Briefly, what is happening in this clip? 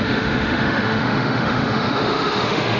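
Jet noise from a Boeing 737-800's CFM56 engines on final approach: a steady rumble with a whine that slowly drops in pitch.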